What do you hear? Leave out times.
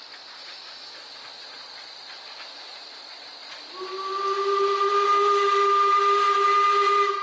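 Steam locomotive whistle blowing a loud, clear single note.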